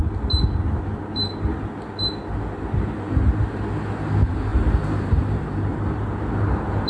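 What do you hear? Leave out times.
Ceiling fan running, its moving air making a low, uneven rumble on the microphone.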